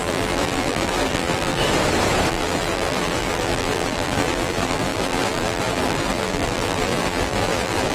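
Steady rush of a stream running full after afternoon rain, a constant even wash of water noise.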